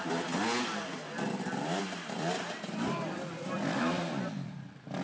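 Enduro dirt bike engine revving in repeated throttle bursts, its pitch rising and falling each time, as the bike is worked over logs in a muddy water section. Spectators are talking in the background.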